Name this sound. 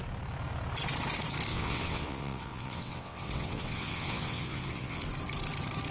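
aircraft engine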